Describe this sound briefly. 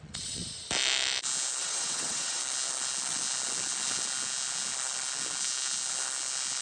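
TIG (argon) welding arc on an aluminium crankcase, buzzing steadily.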